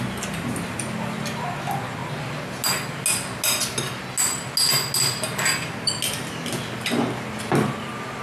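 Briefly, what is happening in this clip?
Metal spoon and chopsticks clinking against a small glass bowl.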